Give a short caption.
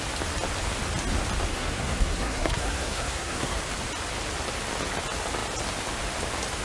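Steady rainfall, a dense even hiss of drops.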